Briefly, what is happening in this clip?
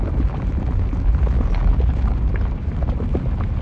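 Lava flowing down a volcano slope: a steady deep rumble with many small crackles and pops scattered throughout.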